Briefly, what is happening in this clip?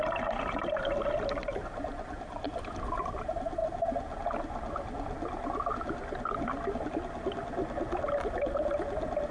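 Underwater sound of a trolled lure rig: water rushing past the submerged camera, with a steady, slightly wavering hum and many small clicks and ticks throughout.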